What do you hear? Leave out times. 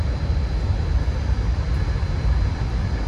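Night city ambience: a steady low rumble with a faint, steady high-pitched whine over it.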